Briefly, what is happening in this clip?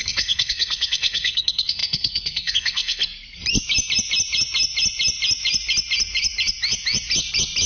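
Fischer's lovebird giving its long 'ngekek' call.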